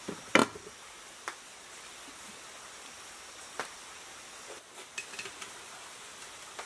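Scattered metal clicks and knocks from hand-assembling a diesel engine: a small metal cover plate and its bolts being set onto the cast engine block. The loudest is one sharp knock about half a second in, followed by lighter, irregular clicks.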